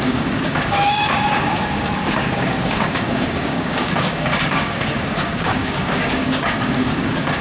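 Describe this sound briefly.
Railway coaches running past: a steady rumble with repeated clicks of wheels over rail joints.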